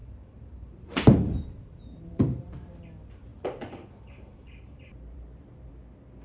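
Three sharp knocks about a second apart, each with a short ring, then a few brief high tones and a click near the end.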